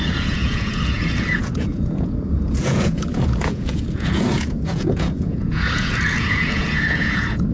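Fishing reel being cranked in two spells of about two seconds each, a whirring with a steady tone, as a small sea bass is reeled in. Between the spells comes a run of sharp knocks and rattles.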